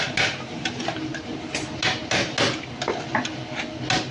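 A run of irregular, sharp metallic taps and clicks from empty tin cans being handled and worked on, about ten in all.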